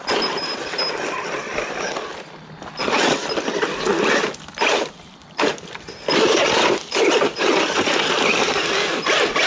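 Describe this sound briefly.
Brushless RC car on a 3S LiPo, its motor and gears whining in stop-start bursts of throttle as it climbs over rocks and gravel.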